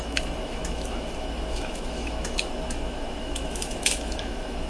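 Crab leg shells cracking and snapping several times as they are broken apart by hand, with wet squishing of sauce-coated crab meat and chewing, over a steady low background hum.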